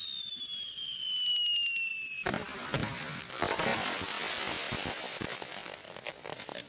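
Fireworks packed inside a plastic snowman going off: high whistling tones falling slowly in pitch, then a sudden loud blast nearly two and a half seconds in as the snowman bursts, followed by dense crackling that thins into scattered pops near the end.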